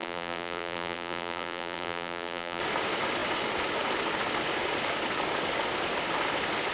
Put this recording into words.
Barrage de Thurins, Jeté du barrage dans le Garon